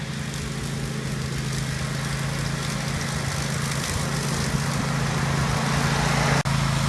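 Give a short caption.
Grillo Climber 9.18 ride-on mower's engine running steadily under load while it cuts long grass, a constant low hum with the cutting noise over it. The sound jumps abruptly a few times.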